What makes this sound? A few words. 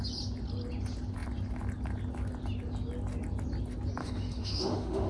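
cat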